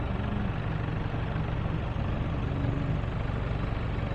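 Tipper truck engine running steadily while the truck dumps its load of rock.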